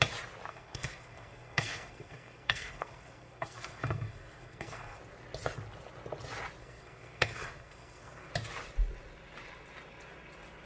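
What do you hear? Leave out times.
Vegetables being stirred in a frying pan.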